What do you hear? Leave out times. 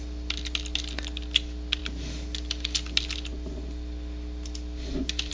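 Typing on a computer keyboard.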